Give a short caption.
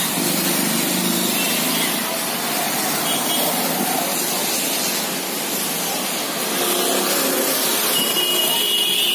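Street traffic noise, vehicles passing steadily.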